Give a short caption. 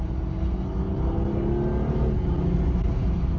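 Lamborghini Aventador SV Roadster's naturally aspirated V12 accelerating, heard from a following car's cabin.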